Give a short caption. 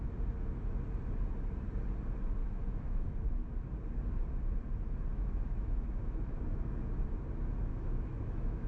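Steady low rumble of road and tyre noise from a car driving, with three brief sharp clicks.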